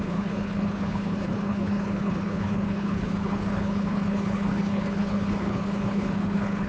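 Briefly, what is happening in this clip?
Belt-driven circular sawmill and its John Deere stationary power unit running steadily, the large saw blade spinning with a constant low hum and no cut being made.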